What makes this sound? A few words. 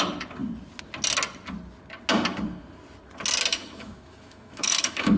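ratchet wrench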